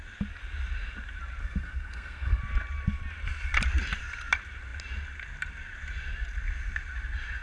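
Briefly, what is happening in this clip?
Hockey skate blades scraping and carving on outdoor ice.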